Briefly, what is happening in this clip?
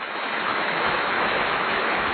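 Audience applause in three spliced stretches.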